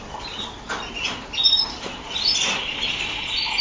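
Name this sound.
canary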